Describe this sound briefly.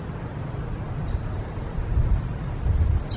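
Small woodland songbirds calling.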